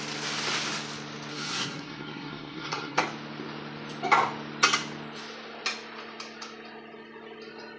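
A few sharp metal clicks and knocks from a hand tool working on parts inside an opened clothes dryer cabinet, over a steady low hum. The lowest tone of the hum stops a little over halfway through.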